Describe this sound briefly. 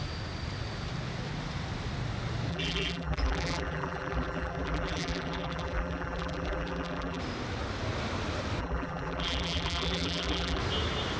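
Steady rushing roar of a swollen, muddy river in flood, with road traffic mixed in.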